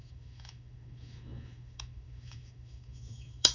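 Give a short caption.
Chris Reeve Large Sebenza 31 folding knife with a freshly oiled pivot and detent, its blade being worked open and shut.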